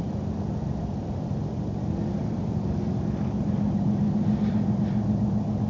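Distant Cessna 150's four-cylinder engine and propeller humming steadily as the plane lands and rolls out. It grows a little louder about four seconds in.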